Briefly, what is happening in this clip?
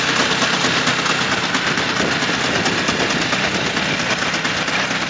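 Engine of a homemade helicopter running steadily under test: a loud, fast, even rattle that holds the same pace throughout.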